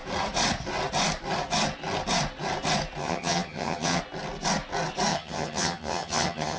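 Hand rasp scraping across a wooden conga shell in quick, even back-and-forth strokes, about three a second, shaving the wood to round the shell.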